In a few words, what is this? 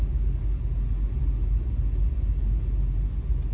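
car interior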